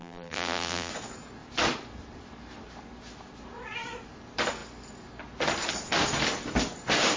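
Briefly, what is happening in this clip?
Paper bag crinkling and rustling in several sharp bursts as a Bengal cat pounces at it.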